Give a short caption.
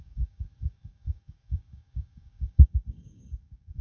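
Human heartbeat picked up through a homemade stethoscope microphone, thumping hard and fast after exertion on the trampoline.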